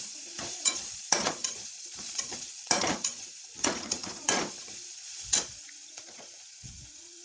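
Wooden spatula scraping and stirring chopped onions, tomatoes, green chillies and crushed peanuts in a metal kadai, over a steady sizzle of the mix frying in hot oil. The scraping strokes come irregularly and stop about five and a half seconds in, leaving the sizzle alone.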